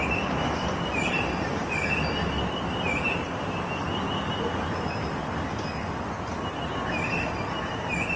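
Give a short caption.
Outdoor ambience: birds calling in runs of short, repeated, downward-hooked chirps, with fainter high chirps, over a steady low background rumble.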